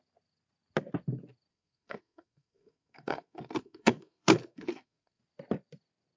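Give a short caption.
Push-down plastic vegetable chopper slammed shut again and again, its grid blade cutting potatoes into pieces: a loud series of sharp cracks and thunks, about fifteen strokes in uneven groups.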